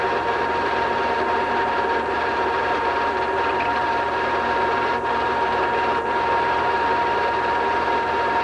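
16mm film projector running steadily, a continuous mechanical whirr with a thin steady high tone through it.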